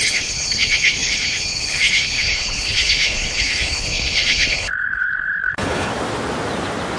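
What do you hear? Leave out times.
Spliced nature sounds: a soft hiss with a thin high tone.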